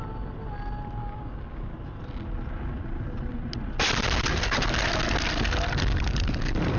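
Head-on car collision inside a car's cabin, picked up by a dashcam: about four seconds in, a sudden, very loud crash overloads the microphone into a harsh, continuous noise that lasts several seconds. Before the impact, the car radio plays over a steady road rumble.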